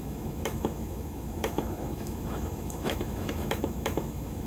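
Several faint, irregularly spaced clicks from scrolling a web page on a laptop, over a low steady hum.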